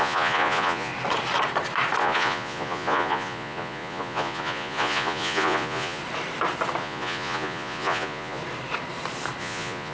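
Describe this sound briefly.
A sheet of 80 g/m² paper crinkling and rustling as it is folded and pressed into creases by hand.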